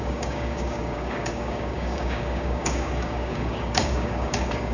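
Light, irregular clicks of small metal model-engine parts being handled and worked by hand, about six in all, the sharpest about three and four seconds in, over a steady background hiss and low hum.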